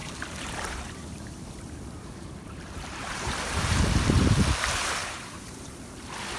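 Small waves lapping and washing up on a sandy beach. About four seconds in, a loud low rumble on the microphone lasts about a second.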